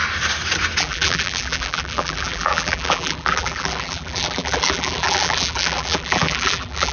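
Paper rustling and light scraping as the pages and pockets of a handmade paper journal are handled, flipped and pressed flat, with scattered small clicks and a sharper tap about two and a half seconds in.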